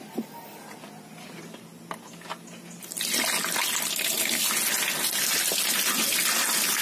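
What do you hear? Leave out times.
Water running steadily, as from an open tap, in two long spells.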